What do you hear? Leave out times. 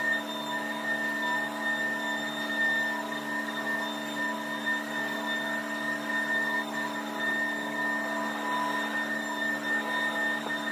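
Carpet-cleaning machine running steadily with a high, unchanging whine over a rushing hiss, its loudness rising and falling a little.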